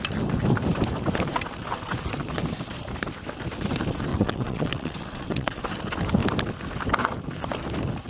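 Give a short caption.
YT Industries Capra Al Comp mountain bike descending a rocky trail at speed: wind buffets the microphone over a steady low rumble, with many quick rattles and clicks as the tyres and bike run over stones and gravel.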